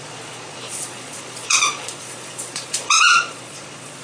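Squeaker in a plush moose dog toy squeaking as a dog bites it: one short squeak a little before two seconds in, then a louder, longer, wavering squeak about three seconds in.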